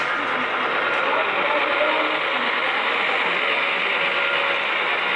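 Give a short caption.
A model train approaching on its track: a steady mechanical rolling and gear noise from the wheels and drive that grows slowly louder as the locomotives near.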